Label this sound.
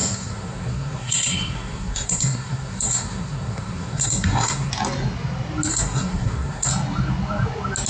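computer mouse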